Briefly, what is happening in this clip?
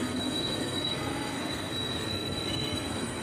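Doublestack intermodal container cars of a freight train rolling past with a steady rumble and clatter.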